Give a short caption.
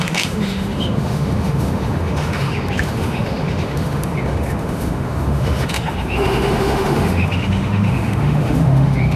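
Mute swan cygnets peeping.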